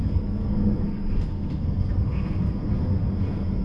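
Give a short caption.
Siemens Combino tram (GVB 13G) running on its rails, heard from the driver's cab: a steady low rumble with scattered clicks of the wheels over rail joints and points.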